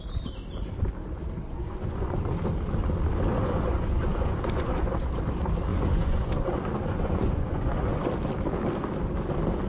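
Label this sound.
wind noise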